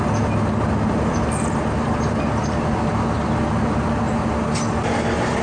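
Outdoor background noise: a steady low rumble like distant traffic, with a few faint high chirps scattered through and a single click about four and a half seconds in.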